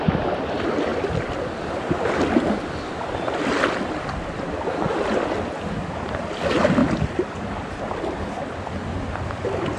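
Shallow stream riffle running over stones: a steady rush of water with brief louder surges every second or so.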